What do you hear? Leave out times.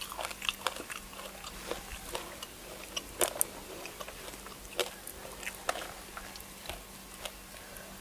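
A person biting and chewing crunchy food.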